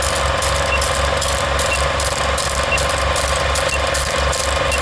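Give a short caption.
Film-projector clatter over a film-leader countdown, with steady hiss.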